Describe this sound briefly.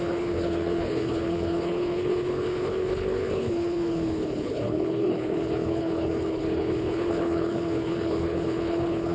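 Hobby stock dirt-track race car's engine running hard at high revs.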